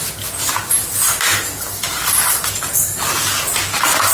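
Light taps, clicks and rustles of a paperboard phone box and its inner tray being handled, with a sharp tap about one and a half seconds in and a short cluster of scrapes near the end, over a faint low hum.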